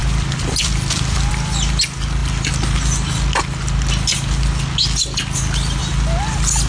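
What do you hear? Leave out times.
Macaques feeding: scattered sharp clicks and rustles of fruit pieces being handled on stone, with a few short, squeaky arched calls, over a steady low rumble.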